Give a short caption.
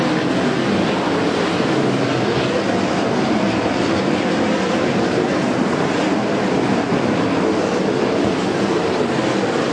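A field of World of Outlaws sprint cars, 410-cubic-inch methanol-burning V8s, running laps on a dirt oval, their engines blending into one loud, steady drone.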